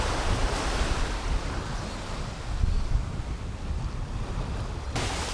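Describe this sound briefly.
Ocean surf washing onto a sandy beach, with wind rumbling on the microphone.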